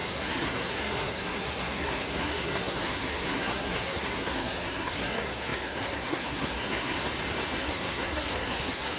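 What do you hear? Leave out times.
A long freight train of open-top gondola wagons rolling past, its wheels running steadily over the rails in an unbroken rumble.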